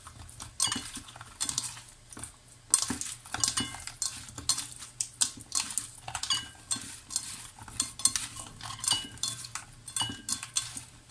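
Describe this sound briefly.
Hands mixing oiled raw potato, carrot and lemon pieces on a ceramic plate.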